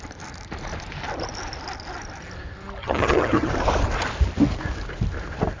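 Water splashing for a second or two past the middle as a hooked largemouth bass is played to the side of the boat, with a couple of light knocks near the end.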